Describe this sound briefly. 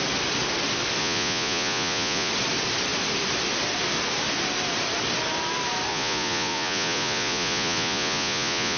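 A large waterfall: a steady, loud rush of falling water crashing onto rock.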